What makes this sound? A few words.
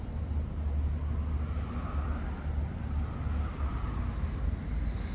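traffic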